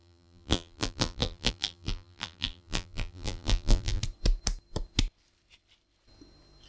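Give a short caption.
Close-miked food-preparation sounds. First a brief wet rasp as charred skin is peeled off a roasted bell pepper with a knife.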